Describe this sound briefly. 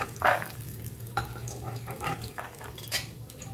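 Peanuts sizzling in hot oil as a steel ladle scoops them out of the pan.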